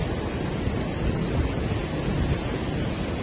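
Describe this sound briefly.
Steady rush of river water pouring over a concrete weir and churning below it.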